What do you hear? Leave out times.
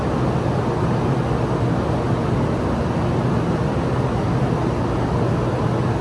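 Steady low rumble and hiss of an underground high-speed rail station platform, even throughout with no distinct events.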